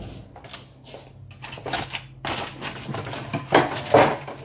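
Kitchen handling clatter: a run of irregular clicks and knocks of dishes and utensils being moved, the loudest pair about four seconds in, over a faint low steady hum.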